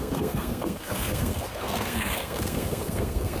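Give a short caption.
Wind buffeting the microphone over water lapping and splashing against a kayak's hull as it moves along, gusting unevenly with no engine or voice.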